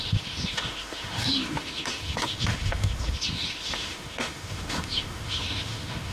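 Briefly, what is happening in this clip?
Bamboo stakes being knocked into a bamboo picket fence with a piece of wood.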